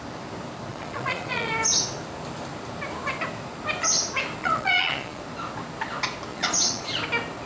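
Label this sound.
parrot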